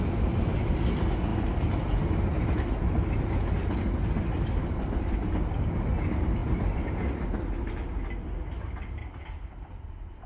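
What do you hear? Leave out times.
London Underground Piccadilly line 1973 Stock tube train running through the station without stopping.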